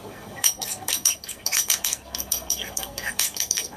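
Metal fork scraping and clinking against a ceramic bowl, scraping out the last of a runny egg topping: many quick, irregular clicks starting about half a second in.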